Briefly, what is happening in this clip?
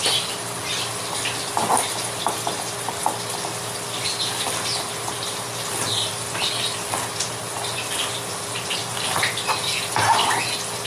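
Hot cooking oil sizzling steadily, with scattered crackles, and occasional clicks of metal tongs against a metal colander as fried tofu strips are lifted out.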